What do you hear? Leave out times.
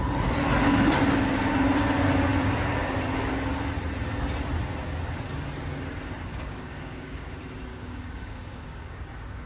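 Amtrak Amfleet I passenger coach running at speed, heard from inside: a steady low rumble of wheels on the rails.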